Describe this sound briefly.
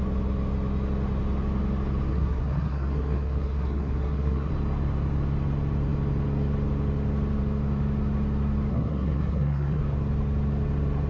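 Cummins diesel of a straight-piped Peterbilt 379, a steady low drone heard from inside the cab while cruising at highway speed.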